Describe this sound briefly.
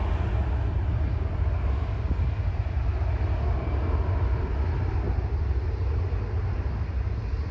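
Jet engines of an easyJet Airbus A320-family airliner spooling up for takeoff.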